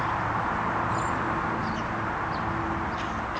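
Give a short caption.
Steady open-air background hiss with faint, brief high chirps scattered through it.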